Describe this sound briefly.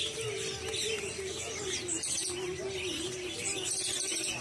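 Zebra finches chirping in a cage.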